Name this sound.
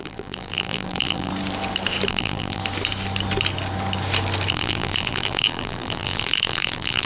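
cello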